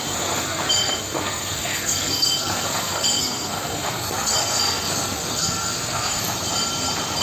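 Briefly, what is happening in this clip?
Felled banana tree trunks dragged along a village path by an elephant, making a continuous rough scraping and rumbling that swells and eases.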